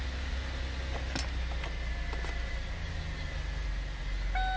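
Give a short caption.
Steady low hum inside a car cabin.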